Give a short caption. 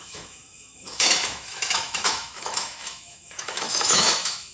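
Crickets chirring steadily in the background, with several brief rustling bursts and a few sharp clicks over them.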